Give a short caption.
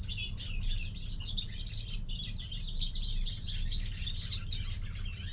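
Caged European greenfinches chirping and twittering continuously, many short high calls overlapping with no pause.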